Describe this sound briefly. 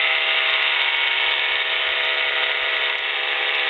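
Weight-shift trike's engine and propeller running at takeoff power on the takeoff roll: a steady drone of many even tones, heard thin through the cockpit intercom.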